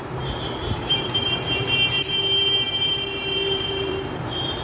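A long, steady, horn-like tone sounds for about four seconds, loudest in the middle. A single sharp scissor snip cuts paper partway through.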